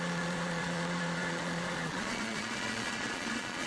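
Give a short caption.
Countertop blender motor running steadily while blending a thick liquid pizza batter of eggs, milk, oil and flour.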